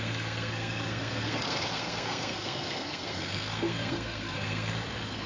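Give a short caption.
Farm tractor engine running steadily while pulling a brick-loaded trolley.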